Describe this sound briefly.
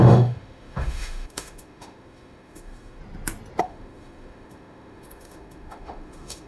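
Fresh basil leaves being snapped off their stems by hand: scattered small sharp snaps and leaf rustles.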